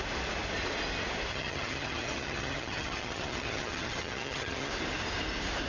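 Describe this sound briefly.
Freight train's autorack cars rolling past close by: a steady rumble and clatter of steel wheels on the rails, with brief high wheel squeals now and then.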